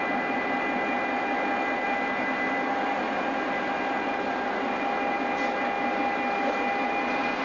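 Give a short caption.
Large engine-driven machinery running steadily, a constant mechanical hum with several high whining tones held over it.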